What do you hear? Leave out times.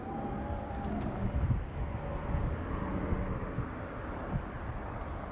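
Wind rushing over the microphone of a moving eBike, mixed with road and traffic noise from passing cars.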